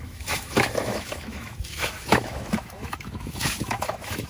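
Fish thrashing in shallow muddy water: a series of short splashes and sloshes, about one every second.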